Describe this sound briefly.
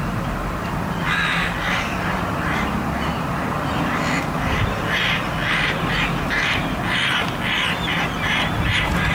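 Crow cawing over and over.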